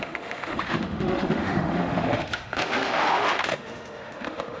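Skateboard on concrete: several sharp clacks of the board in the first second, then a louder stretch of rough rolling and scraping board noise that cuts off suddenly just before four seconds in.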